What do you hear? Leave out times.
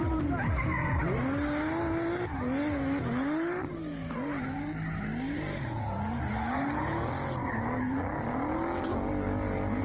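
A car engine revved hard again and again.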